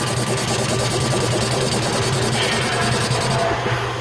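Felt-tip marker rubbing and scratching on paper as someone colours, over a steady low hum and hiss.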